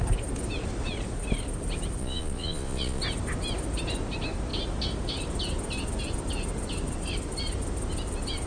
Soundscapes > Nature
Recorded that sound by myself with Recorder H1 Essential